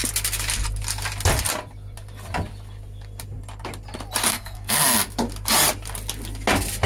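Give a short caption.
Plastic casing parts and a circuit board being handled and pried apart, with many clicks and rattles. Short runs of a cordless drill-driver backing out screws come in now and then.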